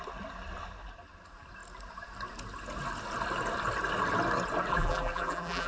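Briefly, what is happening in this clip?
Underwater scuba sound.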